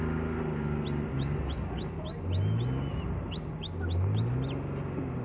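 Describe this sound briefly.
A flock of sheep and goats passing on a road, with two low calls that rise in pitch and a quick series of short high chirps.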